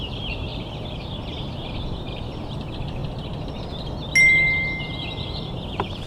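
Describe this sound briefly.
Birds chirping and twittering outdoors.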